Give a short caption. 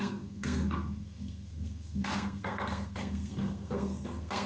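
Plastic parts of a Nilfisk G3 pressure washer spray gun being handled and fitted together: irregular clicks, knocks and rattles.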